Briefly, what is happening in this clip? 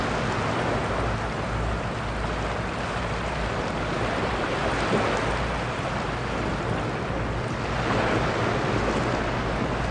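Small, gentle waves of an incoming tide washing over flat, wet sand.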